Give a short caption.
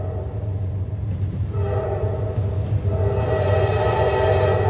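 Diesel freight train approaching and passing.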